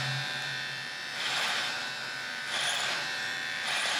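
Electric hair clippers buzzing steadily as they shave off a thick beard. Three times the sound swells into a brief rasp as the blades are dabbed into the hair.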